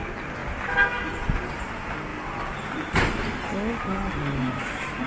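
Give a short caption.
Outdoor residential-courtyard ambience with faint bird calls and distant voices.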